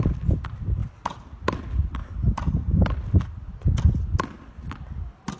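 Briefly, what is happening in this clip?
Tennis ball hit again and again against a brick wall.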